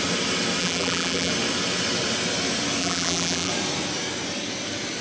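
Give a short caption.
Steady hiss of pink noise from an omnidirectional loudspeaker, the test signal for a sound insulation measurement, heard loud through the room's open door.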